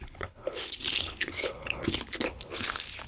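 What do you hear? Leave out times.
Close-miked eating sounds: spicy instant noodles being slurped and chewed.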